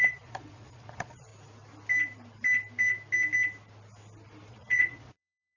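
Microwave oven keypad beeping as buttons are pressed to set the cooking time: seven short beeps at one pitch, unevenly spaced, several in quick succession, with a few faint clicks between. The sound cuts off suddenly near the end.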